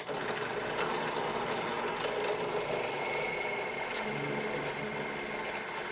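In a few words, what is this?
drill press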